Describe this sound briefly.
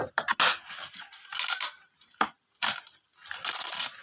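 Wooden board being handled and broken out by hand after routing: intermittent scraping, rubbing and cracking of wood.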